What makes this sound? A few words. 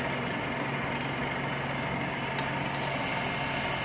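lathe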